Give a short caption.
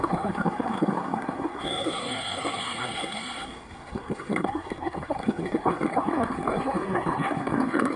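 Scuba diver's breathing heard underwater.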